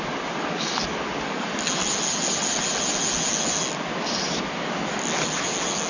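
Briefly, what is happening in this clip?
Steady outdoor rushing hiss.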